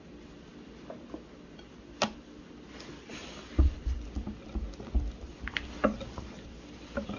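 Wire whisk folding meringue into thick yogurt batter in a glass bowl: soft wet squishing and light pattering as the whisk works, from a little under four seconds in. A couple of sharp clicks come earlier, as the utensil touches the glass.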